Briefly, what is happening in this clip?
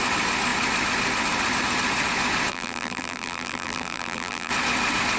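Fire truck engine idling with a steady drone, heard from inside the cab.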